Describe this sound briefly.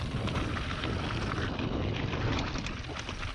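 Specialized Stumpjumper mountain bike rolling down a rocky dirt trail: tyres crunching over loose stones and the bike rattling in many quick clicks, with wind buffeting the handlebar camera's microphone.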